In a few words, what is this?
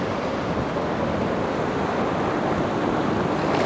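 wind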